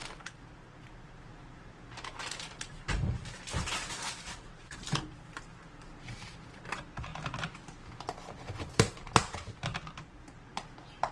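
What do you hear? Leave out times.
Plastic salad-kit bag crinkling and shredded salad dropping into thin plastic food containers, with irregular light clicks and taps of plastic. A few sharper knocks come later on as containers are handled.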